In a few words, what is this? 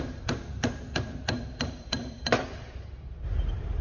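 hammer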